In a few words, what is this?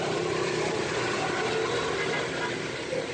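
vehicle engine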